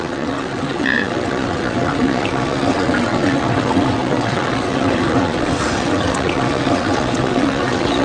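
Steady rushing and trickling water of a hot-spring pool.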